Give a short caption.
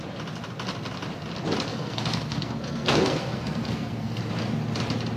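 Volvo B7TL double-decker bus's six-cylinder diesel engine running under way.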